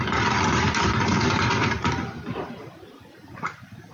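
Small plastic draw balls clattering against each other and the glass of the draw bowl as a hand stirs them, a dense rattle of quick clicks for about two and a half seconds that dies away, then a single click near the end.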